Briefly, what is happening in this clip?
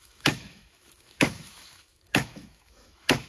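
Sickle chopping a dry branch.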